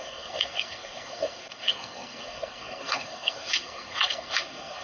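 Computer keyboard keystrokes: faint, irregular key clicks, about a dozen, as a terminal command is typed out one character at a time.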